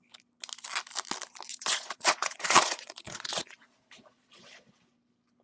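Foil wrapper of a trading-card pack being torn open and crinkled, a dense crackling run of about three seconds followed by a few faint rustles.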